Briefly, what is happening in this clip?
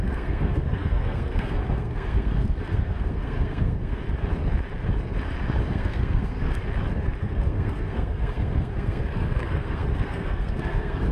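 Heavy wind rumble buffeting a GoPro's microphone during a fast mountain-bike descent on a rough road, steady and gusty throughout.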